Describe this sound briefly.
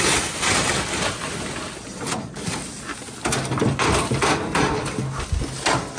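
Snow being brushed and scraped off a stainless gas grill with a gloved hand, a rustling scrape.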